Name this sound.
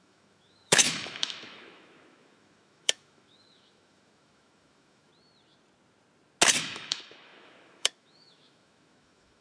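rifle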